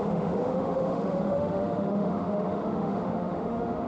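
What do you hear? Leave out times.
Keihan 1000 series electric train standing with a steady electrical hum.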